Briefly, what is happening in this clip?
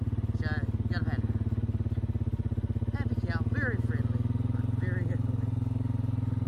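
Farm motorbike engine running at low speed, a steady drone with a fast, even beat, as the bike creeps along behind the cows.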